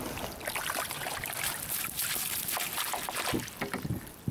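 Irregular splashing and sloshing of water as a hooked small trout thrashes at the surface and a landing net is dipped and lifted beside the kayak.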